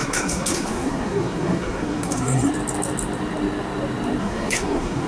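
Computer keyboard typing: faint, quick key clicks in two short runs, the first at the start and the second about two seconds in, then one lone keystroke near the end.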